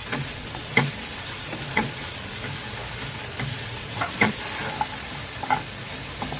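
Bitter gourd strips, onion and green chillies frying in coconut oil in a nonstick pan, sizzling steadily while a wooden spatula stirs them, with irregular scrapes and knocks against the pan about once a second.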